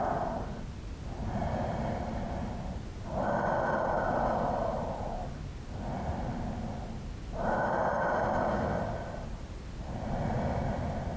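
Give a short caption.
A man's slow, deep breathing, audible close to the microphone, steady and even.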